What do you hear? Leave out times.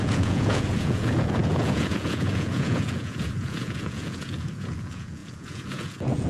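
Strong, gusting wind buffeting a backpacking tent, heard from inside.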